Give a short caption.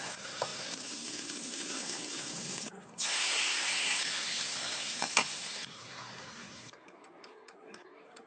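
Marinated chicken sizzling as it fries in a non-stick frying pan.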